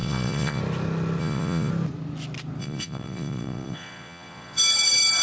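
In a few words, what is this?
bell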